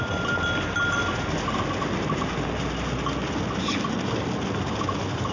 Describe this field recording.
On the road to Iztuzu Beach there are a plenty of places to stop to enjoy the amazing view. Here a herd of goats is herded along the path. (Recorded w/ AT BP4025 on SD633)